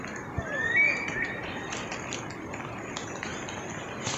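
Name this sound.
hammock rustling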